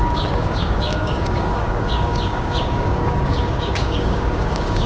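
Cats chewing wet cat food from a paper plate: an uneven run of faint wet smacking clicks, about two to three a second, over a low outdoor rumble.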